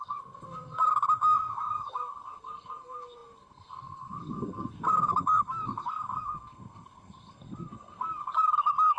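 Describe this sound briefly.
Local Indonesian zebra dove (perkutut) singing steadily.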